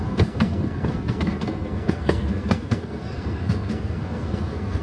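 Open wooden passenger carriage of a park ride train rolling along the track: a steady low rumble with irregular clicks and knocks from the wheels and couplings.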